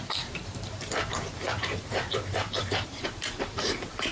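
Close-up wet chewing and lip smacking on a mouthful of oily mutton curry and rice: a run of irregular sharp clicks, a few a second, loudest at the start.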